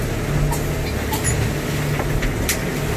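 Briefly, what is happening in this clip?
A 2002 Bayliner 4788 motor yacht's twin diesel engines running steadily under way as a low drone, with a few scattered knocks and ticks.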